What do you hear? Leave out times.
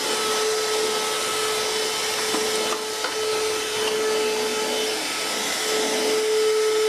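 Electric vacuum cleaner running steadily: a constant motor whine over a rush of air.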